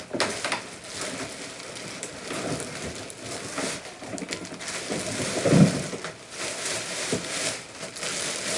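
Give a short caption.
Plastic packaging crinkling and rustling as a wrapped car seat is worked loose and lifted out of a cardboard box.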